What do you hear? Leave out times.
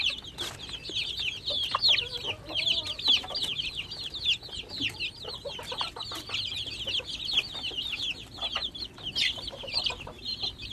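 A brood of young chicks peeping constantly in rapid high chirps, with a mother hen clucking softly now and then underneath.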